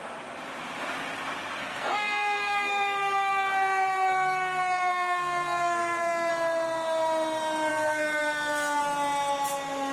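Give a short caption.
Fire engine responding with lights and siren.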